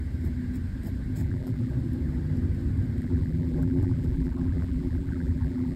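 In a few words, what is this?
rumble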